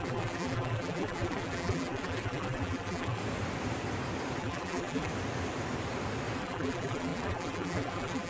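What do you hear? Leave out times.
Steady rain falling on a tin roof, an even hiss that holds at one level throughout.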